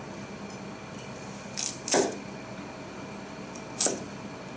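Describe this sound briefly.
Kitchen knife cutting through a red kyo carrot onto a plastic cutting board.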